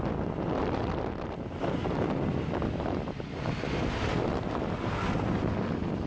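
Wind buffeting a moving camera's microphone, loud and gusty, over the noise of road traffic.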